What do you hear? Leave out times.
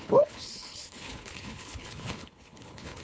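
Clear plastic bag of corn pop snacks crinkling and rustling as it is handled, with scattered small crackles.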